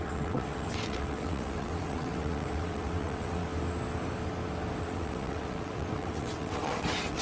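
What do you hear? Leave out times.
A steady low background hum runs throughout.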